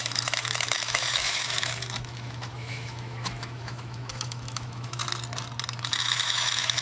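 Dry cat kibble clattering into a stainless steel bowl as a WOPET automatic pet feeder dispenses a meal: a dense rattle of small pellets hitting metal, heaviest near the start and again near the end.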